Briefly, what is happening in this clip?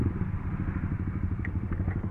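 Single-cylinder motorcycle engine running while riding, its exhaust pulsing steadily.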